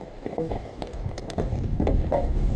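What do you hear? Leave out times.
Mountain bike riding down forest singletrack.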